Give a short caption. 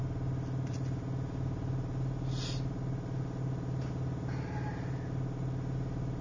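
Steady low machine hum, an even drone with a strong low tone and overtones, from the motor equipment of an airbrushing spray booth.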